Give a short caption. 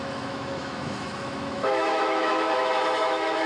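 Approaching freight locomotive's air horn sounding the grade-crossing signal.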